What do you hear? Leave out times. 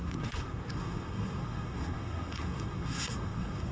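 Trading cards handled on a tabletop.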